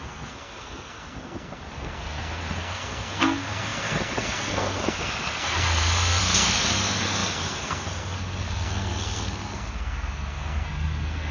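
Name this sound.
truck air horn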